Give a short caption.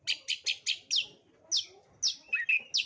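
Long-tailed shrike (cendet) singing in full voice: a fast, near-continuous chatter of short, scratchy notes.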